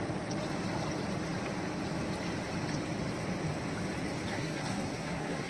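Steady rush of river water flowing over and around rocks.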